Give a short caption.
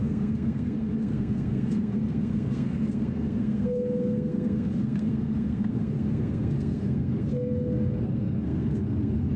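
Airbus A350-900 cabin noise while taxiing: the steady low rumble of the Rolls-Royce Trent XWB engines at taxi power mixed with cabin air, heard from a window seat.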